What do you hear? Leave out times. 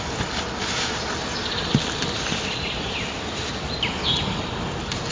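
Dry sticks and moss handled and laid onto a stick-and-moss teepee shelter: rustling, with scattered sharp clicks of twigs knocking together.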